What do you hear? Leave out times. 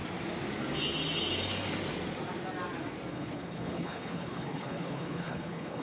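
Busy street traffic with cars passing and people talking.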